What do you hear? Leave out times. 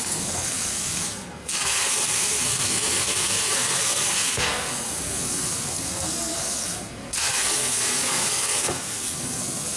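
105-amp Hypertherm plasma torch on a CNC table cutting steel plate.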